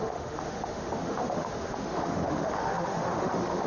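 Several racehorses walking, their hooves clip-clopping in an irregular run of knocks over a steady background of crowd noise.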